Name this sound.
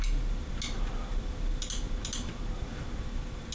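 mouse and keyboard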